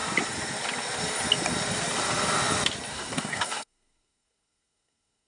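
Cooking on a camp stove in a hunting blind: a steady hiss and rumble with a few faint small crackles as something is poured into a skillet. It cuts off suddenly about three and a half seconds in, leaving near silence.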